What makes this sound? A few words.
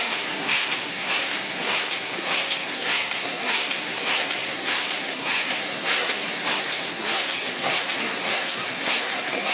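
die-cutting machine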